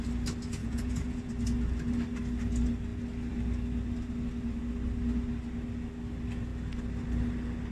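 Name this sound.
pigeon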